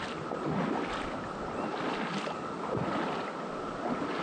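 Shallow rocky creek water rippling, with a few brief splashes, over a steady, even drone from a chorus of Brood X 17-year periodical cicadas.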